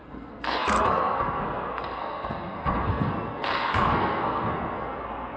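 Handball rally in an enclosed four-wall court: a run of sharp smacks of the rubber ball off gloved hands and the walls, the loudest about a second in and again about four seconds in. Each smack trails off in a long echoing ring from the court.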